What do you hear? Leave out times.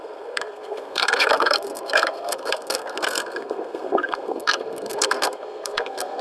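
Scattered clicks, taps and light metal rattles from hands working on a Renogy 1000W inverter and its 12-volt cable terminals.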